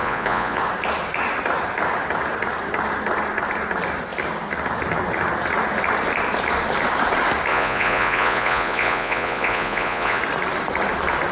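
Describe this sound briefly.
Audience applauding steadily, dense clapping from many hands.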